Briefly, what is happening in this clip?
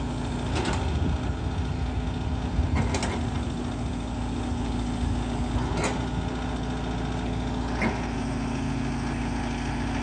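Furukawa mini excavator's diesel engine running steadily while the operator works the hydraulic boom and bucket in the dirt. Several sharp knocks and clanks sound at irregular intervals as the arm and bucket move.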